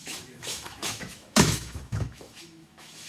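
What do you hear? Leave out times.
Heavy thumps and knocks of things being moved about by hand, with a scraping rustle between the loudest thumps.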